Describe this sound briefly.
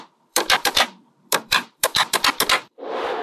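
Magnetic balls clicking sharply as they snap together, in quick irregular clicks.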